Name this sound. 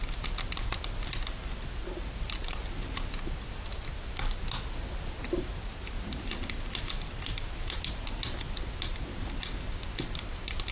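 combination padlock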